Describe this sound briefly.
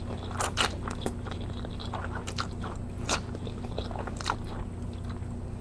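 Close-miked chewing and mouth sounds of a person eating Indomie mi goreng instant noodles.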